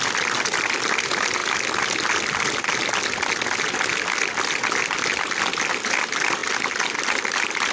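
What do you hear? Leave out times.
Crowd applauding, many hands clapping.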